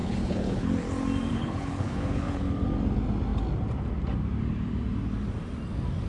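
Motorcycle engine running at low revs with road and traffic noise as the bike slows along the curb and comes to a stop.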